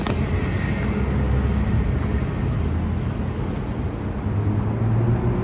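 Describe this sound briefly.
City street traffic noise: a steady rumble of car engines and tyres.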